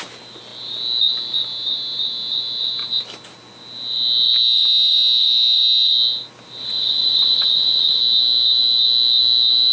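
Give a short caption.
Circuit breaker tracer receiver's audible indicator giving a high-pitched tone in three spells of differing loudness as it is held to different AC cords, the loudness showing how much of the tracer's injected noise is on each cord.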